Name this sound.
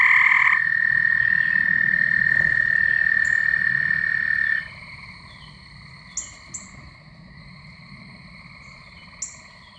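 frogs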